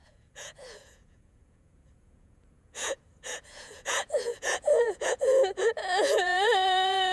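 Teenage girl crying: two sharp gasping breaths, then after a pause a run of quick gasping sobs that speed up and break into a long wailing cry near the end.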